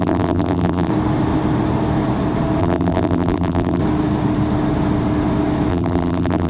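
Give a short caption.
Heavy truck cruising on a highway, heard from inside the cab: a steady engine drone and road noise with a constant hum.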